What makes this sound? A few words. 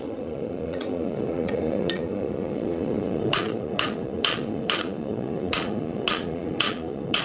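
hammer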